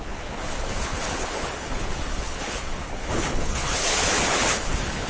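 Open-sea waves washing past a sailing catamaran's hulls, with wind buffeting the microphone. A louder hissing surge of water and wind comes about four seconds in.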